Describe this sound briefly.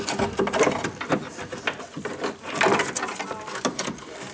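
Irregular metallic clicks and rattles of a car door lock mechanism being worked into place through the opening in a Range Rover Classic's inner door panel.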